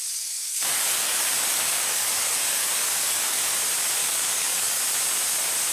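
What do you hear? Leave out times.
Aluminium pressure cooker's weight valve letting off steam.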